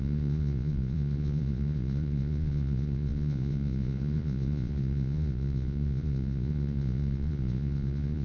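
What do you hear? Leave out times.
Cabin noise inside a Boeing 777-300 airliner in flight: a steady, loud, low rumble of engines and rushing air. It changes tone abruptly a few times.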